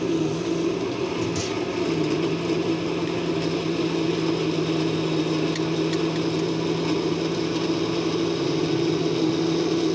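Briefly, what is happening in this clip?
A steady machine hum holds one low tone throughout, with the hiss of pakoras deep-frying in a kadai of hot oil.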